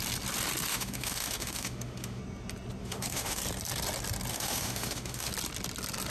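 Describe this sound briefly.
Crinkly plastic pastry wrappers rustling in irregular bursts as packaged cakes are picked off a chilled shelf and handled, over a low steady hum.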